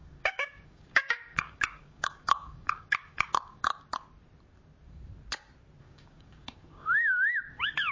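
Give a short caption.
Indian ringneck parrot clicking rapidly and giving short chirps.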